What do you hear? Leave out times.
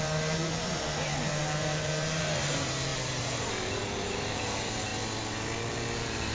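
Gas-powered cut-off saw running under load as its disc blade cuts into the steel roof of a limousine.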